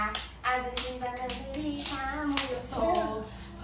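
Hands clapping about five times at uneven spacing, over a young child's voice.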